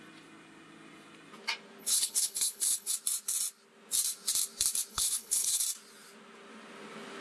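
Welding arc crackling in about fifteen short bursts, three or four a second, with a brief pause about three and a half seconds in, as a steel tube is stitch-welded. A faint steady hum runs underneath.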